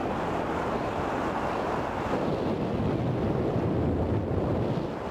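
Steady rush of airflow buffeting the built-in microphone of a camcorder taped to a hang glider's control bar in flight.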